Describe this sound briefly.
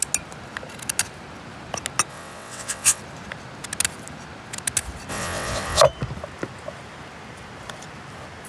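Knife peeling and cutting raw pumpkin: scattered small clicks and scrapes of the blade through the hard rind and flesh.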